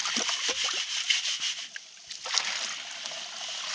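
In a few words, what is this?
running water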